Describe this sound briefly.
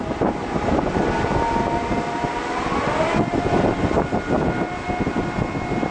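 Crane machinery running as a suspended clamshell grab is lowered on its wires.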